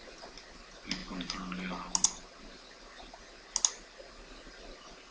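Two sharp computer mouse clicks about one and a half seconds apart, each a quick double snap of press and release. Just before the first, a short, low hummed voice sound.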